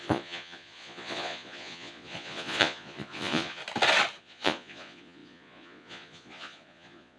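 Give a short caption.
Clear plastic stretch wrap and cardboard crinkling, crackling and rustling in irregular bursts as a wrapped box is handled and torn open.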